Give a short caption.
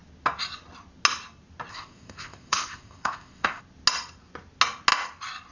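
A metal spoon stirring a dry mix of flour, turmeric and black pepper in a glass baking dish.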